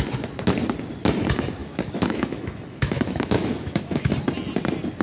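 Aerial firework shells launching and bursting in rapid succession: a dense, unbroken run of sharp bangs and crackles, several a second.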